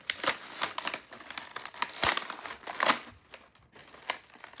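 Toy packaging crinkling and rustling in quick, irregular crackles as a small pack is pulled out of its box, loudest about two to three seconds in.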